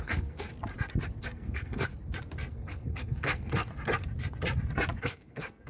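Belgian Malinois panting hard and fast in quick, even breaths, about five a second, worked up while being urged to attack during protection agitation.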